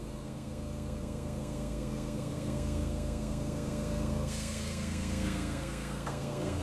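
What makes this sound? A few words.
subway train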